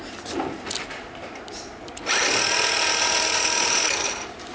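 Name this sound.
electric motor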